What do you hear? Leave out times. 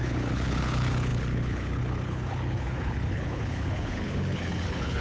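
A supercar's engine running loud and low.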